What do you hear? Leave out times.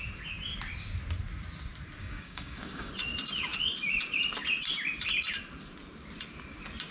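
Small songbirds chirping and twittering in two spells.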